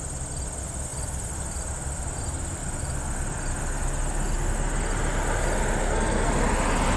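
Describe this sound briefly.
Steady high-pitched chorus of crickets over a low rumble.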